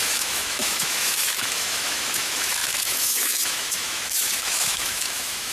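Machete chopping and prying into a felled, weevil-bored coconut palm trunk: a few sharp knocks of the blade on the wood and longer rasping tears as fibrous strips of the trunk are split and pulled away.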